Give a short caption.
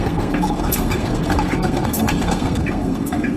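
A metal utensil stirring thick tahini dressing in a glass bowl, clinking and tapping against the glass.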